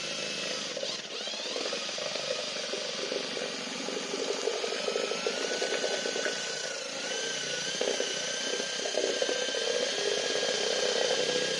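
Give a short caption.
Cordless drill spinning a paddle mixer through a cup of epoxy resin, a steady motor whine.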